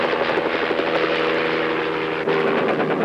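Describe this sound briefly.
Bell Sioux Scout experimental helicopter running in flight, a steady drone of several tones.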